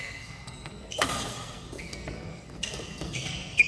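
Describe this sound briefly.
Badminton rally: rackets striking the shuttlecock in sharp cracks, several times over.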